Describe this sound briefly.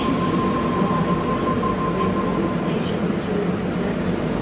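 Tangara double-deck electric train in an underground station: its equipment hums steadily while it stands at the platform.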